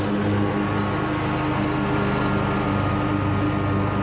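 Commercial Bobcat zero-turn mower running steadily with its cutting deck mowing thick grass as it drives away, a low engine drone with a slow beat in the hum. A thin high whine joins in about one and a half seconds in.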